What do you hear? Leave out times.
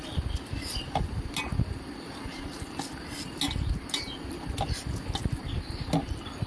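Bare fingers mixing rice with dal on a metal plate: soft squelching and scraping, with scattered sharp clicks as fingers and food tap against the metal.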